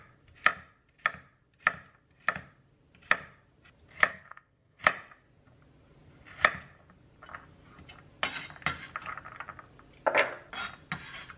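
Chef's knife chopping a carrot on a wooden cutting board: about nine separate chops, one every half second to a second. Near the end comes a rapid rough scraping and clatter, the knife sweeping the diced carrot off the board.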